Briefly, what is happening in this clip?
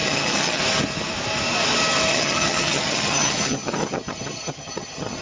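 Jet airliner engines at take-off power, a steady loud roar with a few whining tones through it, during the take-off roll and climb-out.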